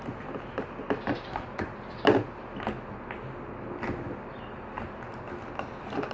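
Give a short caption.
Scattered small clicks and taps of plastic cups, tubs and spoons handled on a table while slime is mixed and scooped into a container.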